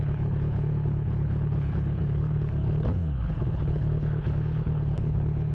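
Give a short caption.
Liter-class sport bike's inline-four engine idling steadily close to the microphone.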